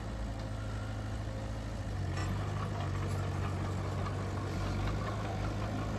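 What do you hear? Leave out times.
Komatsu D20P bulldozer's diesel engine running steadily while working.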